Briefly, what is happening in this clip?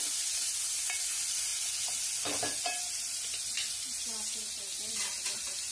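Chopped tomatoes sizzling in hot oil with fried onions in a metal pot.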